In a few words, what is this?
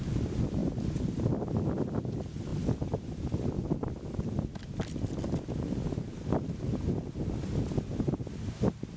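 wind noise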